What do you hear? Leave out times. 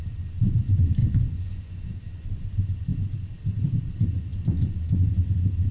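Typing on a computer keyboard: irregular keystrokes in short runs with brief pauses.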